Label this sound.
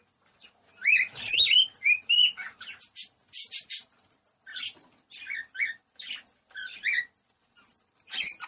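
cockatiel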